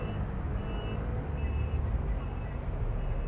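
City bus engine rumbling low as the bus comes past the stop, over street traffic, the rumble growing stronger about halfway through. A few short high beeps sound in the first two seconds.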